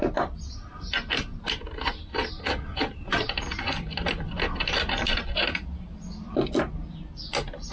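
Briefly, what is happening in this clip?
Socket ratchet clicking in quick runs, with small metal clinks, as the gearbox end plate nuts are undone; the clicking pauses briefly a few times.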